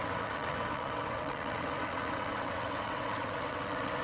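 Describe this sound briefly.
Peterbilt semi truck's diesel engine idling steadily.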